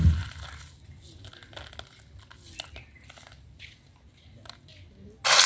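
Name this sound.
winnowing tray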